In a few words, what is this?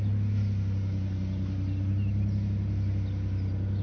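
motor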